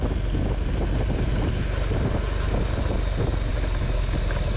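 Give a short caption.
Wind rushing hard over the microphone of a moving KTM 390 Adventure, with its single-cylinder engine running underneath.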